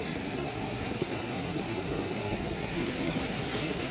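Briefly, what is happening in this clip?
Steady surf and wind noise on the microphone: an even wash of sound with no distinct events.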